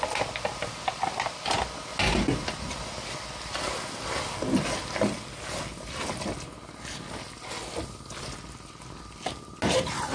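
A metal spoon stirring shredded chicken and tomato paste in a metal pot: scattered scrapes, clicks and soft squishing, with a louder knock about one and a half seconds in.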